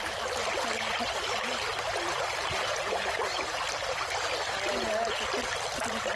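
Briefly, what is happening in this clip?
A small stream running steadily, its water trickling and gurgling.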